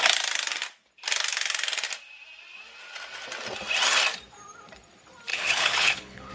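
Impact wrench hammering on a strut's top nut in four short bursts, each under a second, the third swelling up before it stops.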